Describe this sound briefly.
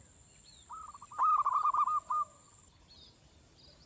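Zebra doves cooing back and forth: runs of quick, rippling notes, one phrase answering another.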